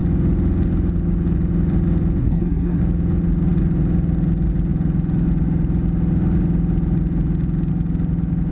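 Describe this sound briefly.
Single-engine light aircraft's piston engine and propeller droning steadily, heard from inside the cockpit in flight.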